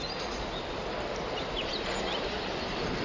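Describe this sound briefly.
Outdoor nature ambience: a steady rushing noise with scattered bird chirps, opening with a run of sharp clicks.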